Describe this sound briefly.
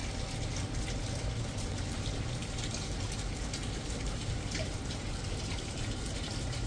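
Steady rain falling, with many small drop impacts.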